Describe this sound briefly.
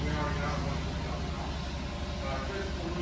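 Steady low machine hum, unchanging throughout, with indistinct voices in the room.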